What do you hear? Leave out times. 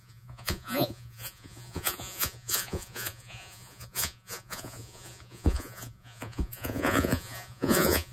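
Handling of a plastic-wrapped cardboard parcel on a wooden floor.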